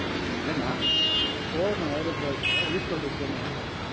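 Street ambience with faint background voices, broken by two short high-pitched toots: a louder one about a second in and a shorter one a second and a half later.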